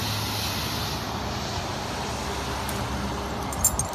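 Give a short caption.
Steady low rumbling outdoor noise.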